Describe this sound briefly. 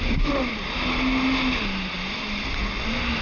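Jet ski engine running at speed, its note rising and falling with the throttle, over a steady rush of water and wind.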